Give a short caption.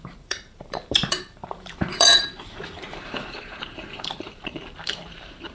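A metal straw clinking against ice cubes and the sides of a glass mug of iced cola as it is stirred, in a run of sharp, ringing clinks, with knocks of cutlery on a wooden board and sipping through the straw.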